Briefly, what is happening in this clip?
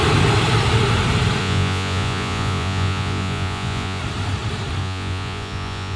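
Passenger train carriages rolling away along the track: a steady rumble of wheels on rails that slowly fades.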